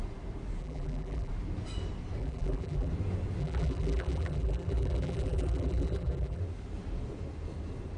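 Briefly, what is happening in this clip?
Interior running noise of a Class 707 Desiro City electric multiple unit.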